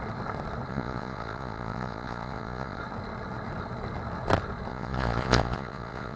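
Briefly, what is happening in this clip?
Steady rolling noise of a bicycle ridden along city streets, with two short bursts of sharp rattling knocks.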